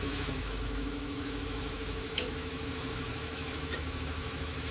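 Grated beetroot and carrot cooking in an iron kadhai, a steady soft hiss and sizzle, with a faint steady hum under it and a single click about halfway through.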